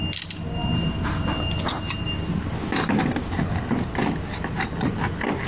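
Chrome sockets, bars and ratchet handle of a 1/2-inch drive socket set being handled in a plastic case: scattered, irregular metal clicks and clinks, busiest in the second half and loudest near the end.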